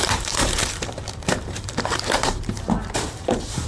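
Plastic shrink wrap being torn and crinkled off a sealed trading-card box: a quick burst of crackling at first, then a few separate crackles.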